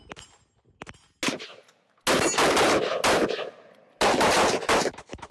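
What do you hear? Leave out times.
Firearm shots in rapid strings, several quick shots at a time separated by pauses.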